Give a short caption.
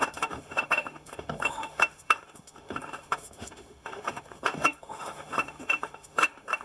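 A new spin-on oil filter being threaded on by hand under a car: a busy run of small metallic clicks, clinks and scrapes.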